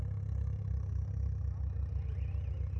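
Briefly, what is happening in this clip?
Rock crawler's engine running under load, its throttle worked up and down in a series of revs, with some clatter.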